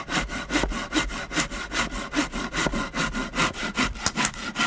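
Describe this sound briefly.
Hand saw cutting through wood with quick back-and-forth strokes, the blade ringing.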